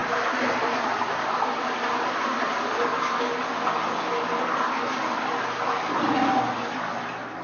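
Parryware toilet cistern flushing: a steady rush of water draining from the tank, tailing off near the end. It is a test flush after the sticking push-button knob was filed smooth.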